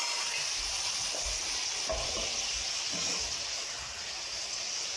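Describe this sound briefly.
Loud sizzle as buttermilk hits a hot pan of fried okra, fading slowly as the curry is stirred with a wooden spatula.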